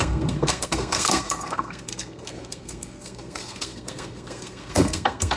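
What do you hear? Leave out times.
Scattered light clicks and knocks of kitchen items being handled.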